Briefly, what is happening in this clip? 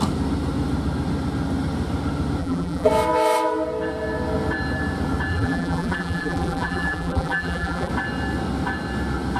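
Amtrak P42DC diesel-electric locomotive pulling out under power, its engine giving a steady low rumble.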